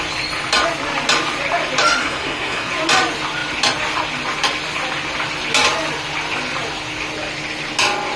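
Boondi deep-frying in hot oil in a kadai, a steady sizzle, while a perforated steel ladle (jhara) stirs and lifts them. The ladle clanks and scrapes against the pan at irregular moments, about once a second, with the sharpest knocks about five and a half and seven and a half seconds in.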